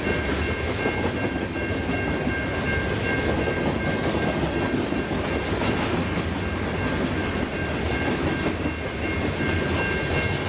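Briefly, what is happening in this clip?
A long freight train's cars rolling past at speed, with a steady rumble and clatter of steel wheels on rail.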